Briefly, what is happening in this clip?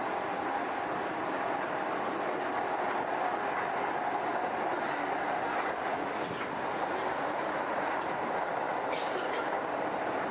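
Interior running sound of a Kintetsu 2430 series electric train at speed: steady wheel, motor and rolling noise with a steady hum, and a few sharp clacks of the wheels over rail joints.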